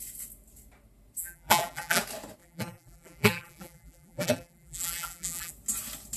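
A few sharp plastic clicks and knocks as a salt tub with a snap-on lid is closed and set down, then hands tossing and rubbing salted cucumber sticks in a stainless steel bowl, a wet rustling near the end.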